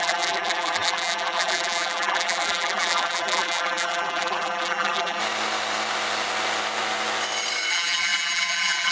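Wet tile saw's diamond blade grinding through a chunk of silver-and-nickeline ore, its motor running steadily under water spray. Near the end the grinding gives way to a cleaner, steadier whine.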